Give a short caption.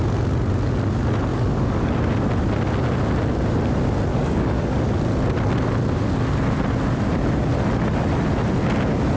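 Harley-Davidson Roadster's 1202 cc V-twin engine running with a steady note while riding at road speed, mixed with heavy wind noise on the helmet-mounted microphone.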